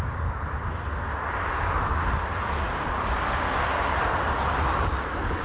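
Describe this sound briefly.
Airbus A350-1000's twin Rolls-Royce Trent XWB-97 turbofans running at taxi power, a steady jet rumble heard from outside the airfield.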